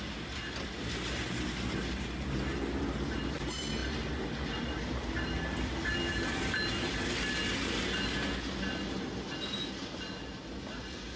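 A GE Dash-9 diesel-electric locomotive rolls slowly past at close range, its diesel engine running with a steady low rumble while the wheels click over the rail joints. A thin high wheel squeal comes in midway. The sound peaks as the locomotive passes and fades as it moves away near the end.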